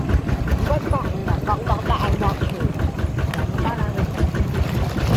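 Two-wheel hand tractor's engine running under load with a rapid, even beat, pulling a trailer along a rough dirt track, with voices over it.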